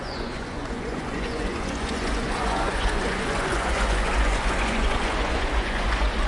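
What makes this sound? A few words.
water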